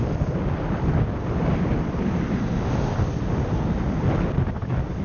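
Wind buffeting the microphone of a camera on a moving bicycle: a low, steady rumble.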